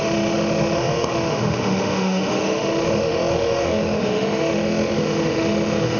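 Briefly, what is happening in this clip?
V-8 engine of a mini rod pulling tractor running hard under load on a pull.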